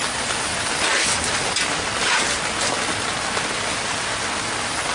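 Steady hiss of rain falling on a canopy, mixed with a lit handheld propane torch held to the paper in the vent holes of a chimney coal starter. Two short, louder bursts of hiss come about a second and a little over two seconds in.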